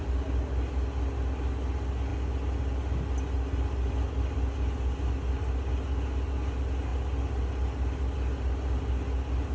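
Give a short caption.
Boat engine running steadily underway: a constant low drone with a fast, even pulse and a steady hum above it.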